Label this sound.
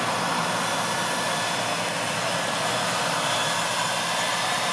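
tractor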